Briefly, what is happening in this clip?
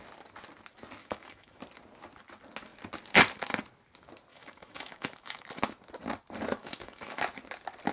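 Packing tape on a heavily taped parcel being cut and pulled away: irregular crinkling and ripping.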